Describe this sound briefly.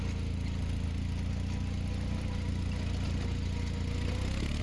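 A small vehicle's engine running steadily under way.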